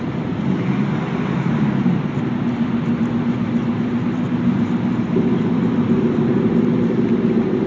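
A car engine running steadily at the start line with a low hum; about five seconds in the revs step up and hold at a higher pitch.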